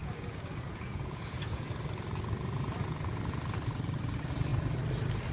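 A steady low engine rumble, like an engine idling, with a faint thin tone in the middle.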